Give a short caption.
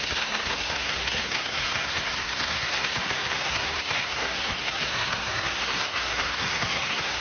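A long run of firecrackers going off on the ground: a dense, unbroken crackle of rapid small bangs at a steady loudness.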